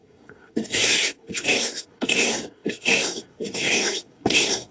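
A kitchen knife drawn back and forth across a wet 240/1000-grit combination whetstone, a rasping scrape with each stroke. There are about eight strokes at an even pace, roughly one every two-thirds of a second, with short gaps between them.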